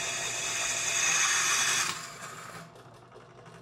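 Harbor Freight 60238 8-inch bench drill press drilling through 1/8-inch aluminum sheet without cutting fluid: a rising, high-pitched cutting noise over the steady motor hum, which stops suddenly about two seconds in as the bit breaks through, the motor running on. The bit goes right through without chattering.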